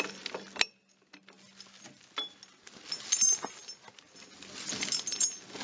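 Branches and brush rustling, with irregular twig cracks and sharp snaps as cut limbs are dragged and pushed through the undergrowth.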